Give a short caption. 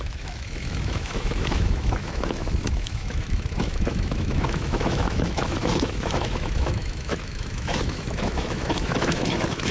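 Mountain bike riding down a rough, stony singletrack: a heavy rumble of wind on the microphone, with tyres crunching over the ground and the bike rattling and clicking over bumps.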